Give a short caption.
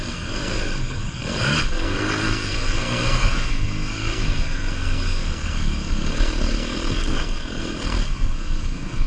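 Honda CRF four-stroke motocross bike engine heard from the rider's seat, revving up and down through the gears on the track.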